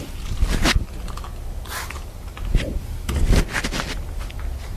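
Handling noises: scattered clicks, knocks and rustles as things are picked up and moved, with louder knocks about a second in and around three and a half seconds in, over a steady low hum.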